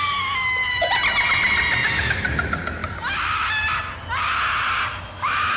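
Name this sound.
scream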